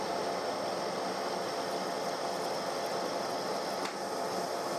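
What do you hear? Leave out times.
Metal lathe running with its indexable insert taking a turning cut on a metal wheel hub: a steady hiss of the cut over the hum of the lathe's drive.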